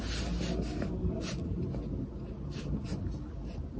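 A pen writing on paper: faint, short scratching strokes in an uneven run.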